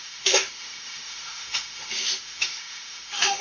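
Food sizzling as it fries in a pan, with a spatula scraping and knocking against the pan about five times.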